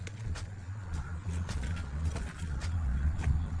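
Low, steady rumble of wind and handling noise on a phone microphone, with faint scattered clicks from a fishing reel being cranked as a fish is reeled in.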